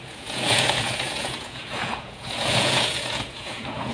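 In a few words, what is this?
gym chalk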